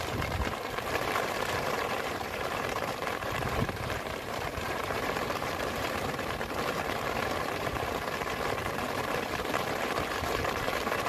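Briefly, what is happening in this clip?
Steady heavy rain with wind, gusts thumping irregularly on the microphone.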